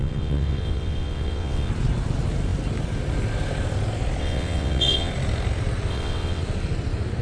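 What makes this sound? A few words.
motorbike ride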